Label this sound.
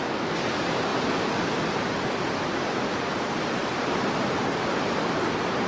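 surf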